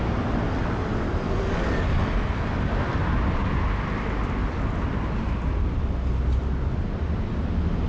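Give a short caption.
Steady road traffic noise: a continuous low rumble of vehicle engines and tyres.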